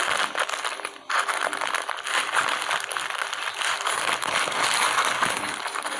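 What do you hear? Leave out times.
Thin black plastic courier mailer bag crinkling and crackling as hands grip it and pull it open.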